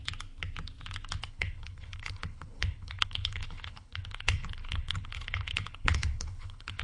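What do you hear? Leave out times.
Continuous fast typing on a Matrix 6XV 3.0 Corsa mechanical keyboard with lubed Cherry MX Black Hyperglide linear switches, foam-dampened plate and GMK keycaps: a dense patter of keystrokes.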